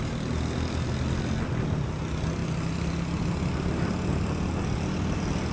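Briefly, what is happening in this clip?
Honda Beat scooter's small single-cylinder engine running steadily through a ride.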